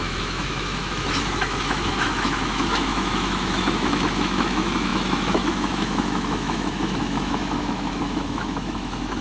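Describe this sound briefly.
Remote-control toy crawler bulldozer running steadily as it pushes gravelly sand with its blade, a constant engine-like mechanical drone.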